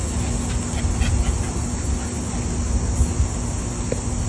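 Steady high insect chirring over a low background rumble and a faint steady hum.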